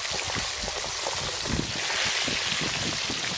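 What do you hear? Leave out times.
Marinated fish pieces deep-frying in hot oil in a steel kadhai: a steady sizzle with many crackling pops.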